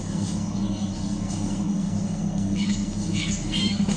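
Birds chirping: a faint twittering call about half a second in and a quick run of short high chirps near the end, over a steady low hum.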